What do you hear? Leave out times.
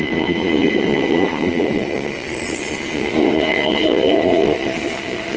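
Southeastern Class 375 Electrostar electric multiple unit pulling away and accelerating: heavy rolling noise of wheels on rail that fades as it leaves, with a steady high whine and a traction-motor tone that slowly rises in pitch.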